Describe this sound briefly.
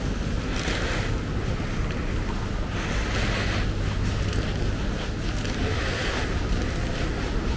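Steady low hum of a large, near-empty airport terminal hall.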